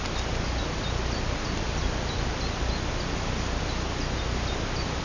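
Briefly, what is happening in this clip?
Steady outdoor background hiss with a string of faint, short high chirps from a small bird.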